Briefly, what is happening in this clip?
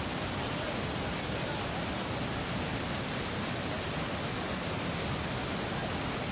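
Steady, loud rush of a swollen, muddy river in flood pouring through a channel and throwing up spray.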